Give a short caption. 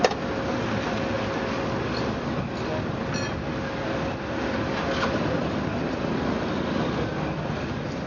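Steady outdoor quayside noise, a wash of wind and distant machinery.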